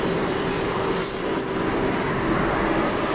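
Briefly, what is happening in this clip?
Electric milling cutter (facer) of a hydraulic butt fusion machine running with a steady hum, with repeated irregular metallic knocks and clanks as it works between the pipe clamps.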